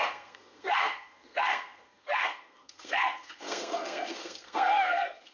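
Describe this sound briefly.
A small dog barking repeatedly, about ten sharp barks in quick succession, the later ones longer and more drawn out.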